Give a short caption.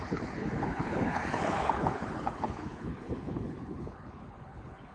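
Wind buffeting the microphone during a bicycle ride, with road traffic passing close by: two vehicles swell up and fade away.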